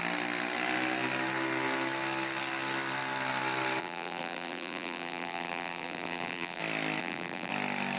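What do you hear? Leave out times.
Super stock garden tractor engines running at high revs while pulling a weight-transfer sled.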